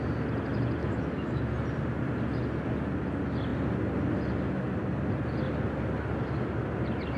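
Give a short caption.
Steady outdoor background noise of traffic, a constant low hum.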